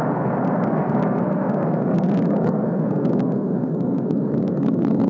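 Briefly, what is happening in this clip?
Steady, loud rumble of a nuclear explosion.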